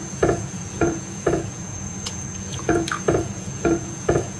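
Wooden spatula scraping and swishing through a thick milk and wheat-flour mixture in a nonstick frying pan, in short strokes about twice a second with a pause of about a second and a half midway. The mixture is stirred without stopping so it does not form lumps. A steady faint high tone runs underneath.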